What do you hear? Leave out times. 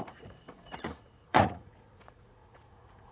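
A passenger getting out of a car: latch clicks and rustling.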